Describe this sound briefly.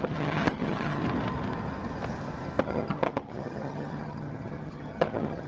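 Aerial fireworks shells bursting.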